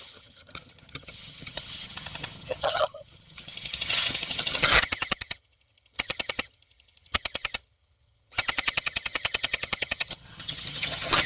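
Airsoft gun firing in full-auto bursts, a rapid, even clatter of shots. The firing starts about three and a half seconds in and comes as about five bursts of different lengths with short pauses between them.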